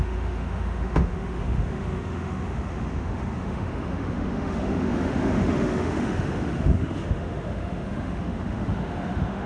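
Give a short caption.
Street traffic: a steady low hum of road vehicles.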